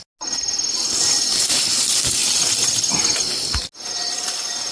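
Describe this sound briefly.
Insects chirring in a steady, high, even drone.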